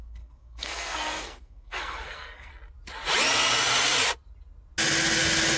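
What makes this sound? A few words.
electric drill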